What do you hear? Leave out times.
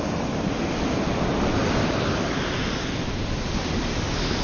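Ocean waves breaking on a beach: continuous surf noise that swells into louder crashes several times, with wind on the microphone.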